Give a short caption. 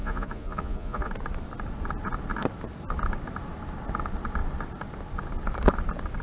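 Mountain bike rattling down a rough gravel and dirt trail: a continuous fast clatter of tyres, chain and frame over stones, over a low rumble, with a few louder knocks.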